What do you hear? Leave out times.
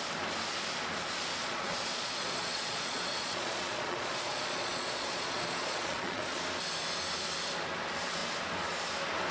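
Large industrial snack fryer running: a vat of hot oil churned by rotating stirrer arms, with a loud steady hiss and rush.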